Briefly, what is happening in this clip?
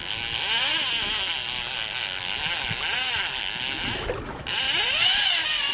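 A fly reel's ratchet drag buzzes in spurts as the spool spins while a hooked steelhead is played. Each spurt rises and falls in pitch.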